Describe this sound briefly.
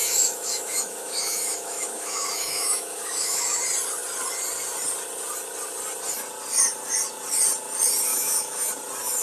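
Compressed-air paint spray gun hissing in repeated short bursts as paint is sprayed onto tyre-rubber cups, over a steady hum.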